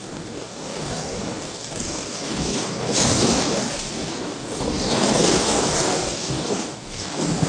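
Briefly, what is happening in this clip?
Surf washing on a rocky shore.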